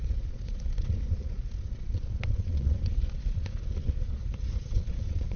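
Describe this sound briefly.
Wood fire burning in a fireplace: a steady hiss of flames with scattered sharp crackles and pops from the logs, over a constant low rumble.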